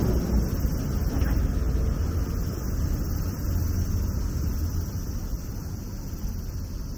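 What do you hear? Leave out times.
Outdoor street noise: a steady low rumble of road traffic mixed with wind on the microphone.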